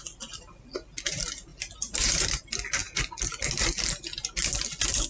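Close-up chewing of a bite of pizza: irregular crisp crunching clicks of the crust in the mouth, starting after a quiet second or so.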